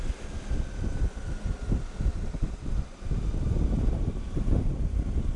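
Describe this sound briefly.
Motorcycle engine running under way on the road, with heavy wind buffeting on the microphone.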